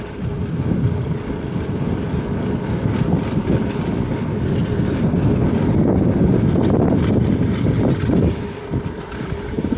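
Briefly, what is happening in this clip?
Wind rushing over the microphone of a camera on a moving bicycle.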